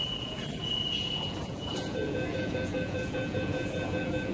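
Metro train standing at a station platform with its doors open: a steady hiss and hum from the car's ventilation and electrical equipment. A high tone comes and goes in the first second or two. From about two seconds in, a faint steady whine of several pitches joins it.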